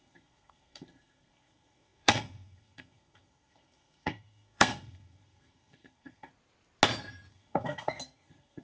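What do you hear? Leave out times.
Hammer blows on a steel rod held upright on a wooden block.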